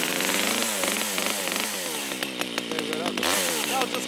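Small two-stroke top-handle chainsaw engine running cold with the choke partly out, its speed wavering up and down unevenly because it is not warmed up enough yet.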